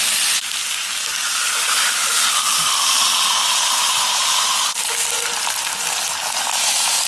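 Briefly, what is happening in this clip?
Glazed pork chops sizzling in hot oil in a cast-iron skillet over charcoal.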